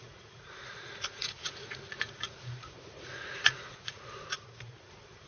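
Small handling sounds of winding a feather collar onto a hook in a fly-tying vise with hackle pliers: a scattering of short sharp clicks over faint rustling.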